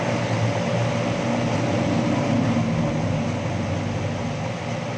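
Steady background hiss with a low hum and a faint steady tone underneath.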